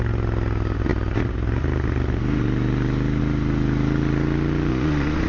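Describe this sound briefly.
Royal Enfield Interceptor 650's air-cooled parallel-twin engine and stock exhaust running under way, heard from the rider's seat. Its pitch rises and falls several times.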